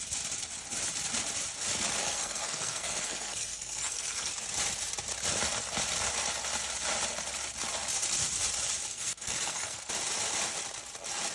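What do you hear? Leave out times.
Parchment paper and aluminum foil being crumpled and folded around a raw pork cut: a dense, continuous crinkling and crackling.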